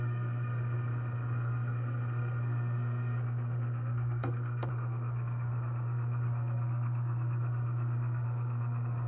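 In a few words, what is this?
lathe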